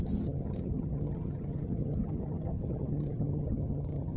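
Suzuki outboard motor running at low trolling speed, a steady low drone, with water washing at the stern and a few short splashy hisses.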